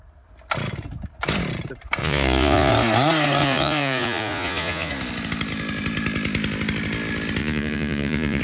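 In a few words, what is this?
chainsaw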